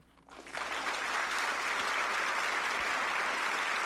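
Audience applause, starting about half a second in and building at once to steady clapping.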